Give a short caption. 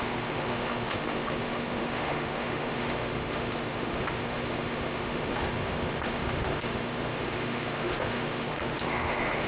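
Light clicks and taps of plastic string-trimmer parts being handled.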